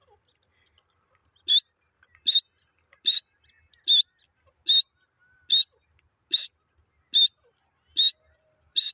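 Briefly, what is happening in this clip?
Grey francolin calling.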